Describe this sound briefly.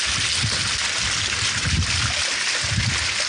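Shallow mountain stream trickling and running over limestone rock in small cascades, a steady splashing hiss.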